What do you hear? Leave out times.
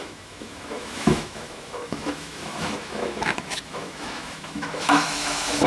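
Handling noise close to a mahogany clock case: scattered wooden knocks and rubbing.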